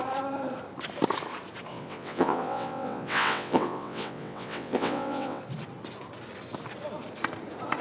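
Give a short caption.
A clay-court tennis rally.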